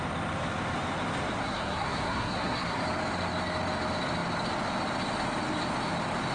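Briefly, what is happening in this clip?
Diesel drag-racing truck with a Mack engine, running loud and steady with a high whine over it.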